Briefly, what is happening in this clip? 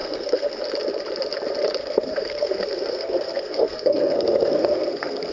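Underwater sea noise picked up through a waterproof camera housing: a steady muffled rushing hum, with a few dull low knocks.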